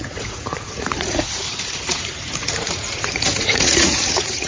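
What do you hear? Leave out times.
African elephant chewing thorn branches at close range.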